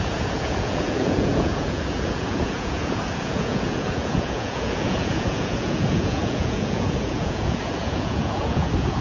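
Wind blowing across the microphone over the steady wash of surf breaking on a sandy beach.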